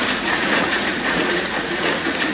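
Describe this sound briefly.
A faint steady hum with a few light clicks.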